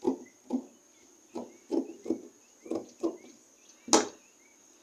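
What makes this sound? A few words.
scissors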